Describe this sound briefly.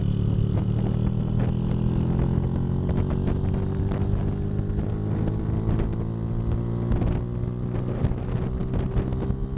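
Small motorcycle engine running while riding, heard from on board. Its pitch climbs and falls with the throttle.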